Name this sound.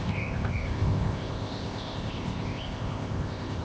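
birds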